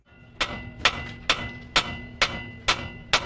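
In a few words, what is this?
hammer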